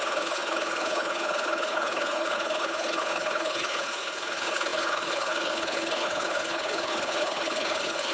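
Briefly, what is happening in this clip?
A few light clicks and taps as the saw blade is threaded through a drilled hole and clamped.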